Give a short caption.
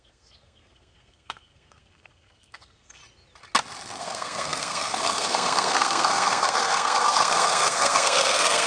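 Skateboard wheels rolling on rough asphalt.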